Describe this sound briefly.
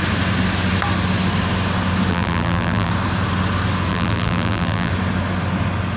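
John Deere 9630T crawler tractor's diesel engine running steadily under load while pulling a heavy cultivator through stubble: a low, even drone.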